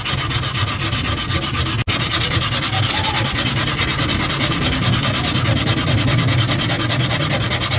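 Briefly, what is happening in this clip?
Sandpaper rubbed by hand over the rusty steel of a TT-30 pistol part, scouring off the rust with a steady scraping.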